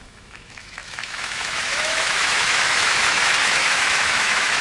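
Large arena audience applauding, swelling in about half a second in and holding steady.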